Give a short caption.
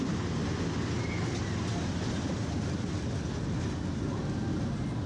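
Small family roller coaster train running along its steel track, a steady heavy rumble heard from on board.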